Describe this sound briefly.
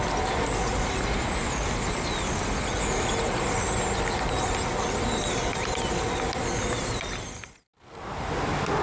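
Garbage freight train rolling past steadily.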